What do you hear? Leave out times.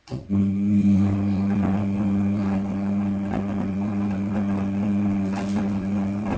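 Midea front-loading washing machine's drum turning during the wash cycle.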